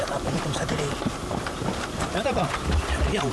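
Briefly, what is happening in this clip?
Trail runners' footsteps on a rocky mountain path.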